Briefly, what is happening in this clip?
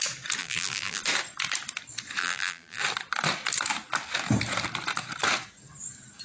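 Clear plastic blister packaging crinkling and crackling in irregular clicks as small plastic dollhouse furniture pieces are pried out of it by hand.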